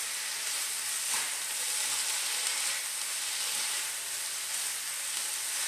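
Shredded cabbage, onion and tomato frying with a steady sizzle in a non-stick kadai over a high gas flame, stirred with a wooden spatula that scrapes through the vegetables. The high flame is kept on to drive off the cabbage's water.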